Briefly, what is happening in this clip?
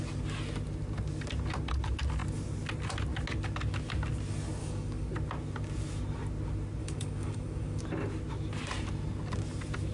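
Computer keyboard typing: faint, scattered key clicks in short irregular runs, over a steady low hum.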